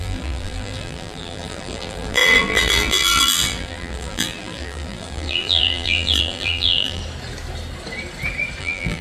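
Kitchenware clinking in a quick cluster of sharp strikes a couple of seconds in, then a bird chirping: a run of about five falling chirps in the middle and softer repeated chirps near the end.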